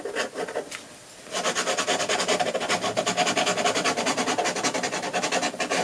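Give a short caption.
Fountain pen nib scratching across watercolor paper in short drawing strokes.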